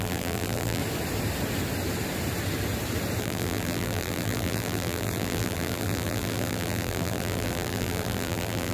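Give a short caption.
Steady rush of a fast mountain stream and small waterfall cascading over mossy boulders.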